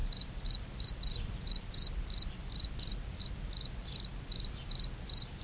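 Cricket chirping: a steady run of short, high chirps, about three a second, over a low hum. It cuts off suddenly near the end.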